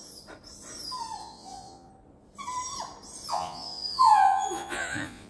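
Dachshund whining and whimpering: a string of high, falling whines, louder in the second half.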